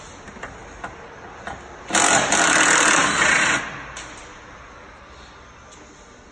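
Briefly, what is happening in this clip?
Hand-tool work on brake line fittings with a line wrench.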